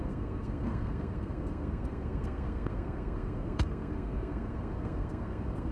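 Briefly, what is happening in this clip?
Tennis ball struck by rackets and bouncing on an outdoor hard court.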